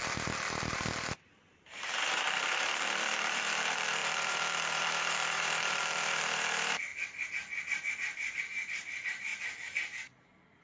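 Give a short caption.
Electric hand drill boring into a doorway frame: a short burst.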